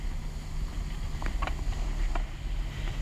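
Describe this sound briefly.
Jet ski engine running at speed under a haze of wind noise on the microphone, its pitch stepping up and down with the throttle.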